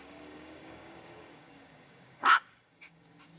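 A Yorkshire terrier gives one short, loud bark about two and a half seconds in.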